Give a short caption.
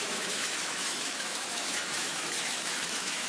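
Many feet walking over a floor covered in broken white ceramic shards: a dense, steady crackle and clink of shards shifting and grinding underfoot.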